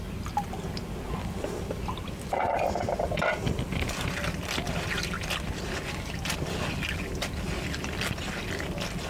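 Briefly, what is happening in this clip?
Water ladled into a clay bowl of dried chela fish.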